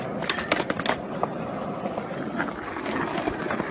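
Skateboard wheels rolling on concrete, with several sharp clacks of the board against a metal rail and the ground in the first second or so, as the trick fails and the skater falls.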